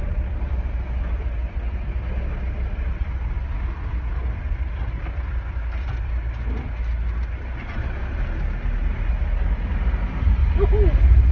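Safari vehicle's engine running, heard from inside the vehicle as a steady low rumble that grows louder about nine and a half seconds in as the engine is revved.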